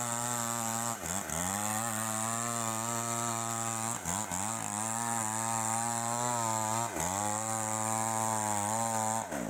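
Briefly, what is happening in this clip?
Small YAMAMAX two-stroke chainsaw running at full throttle while ripping a coconut palm trunk lengthwise.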